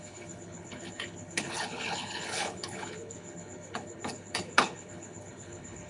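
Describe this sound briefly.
Flat metal spatula stirring and scraping wet chicken mince in a black wok.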